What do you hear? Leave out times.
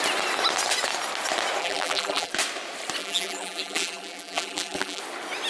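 Fireworks display.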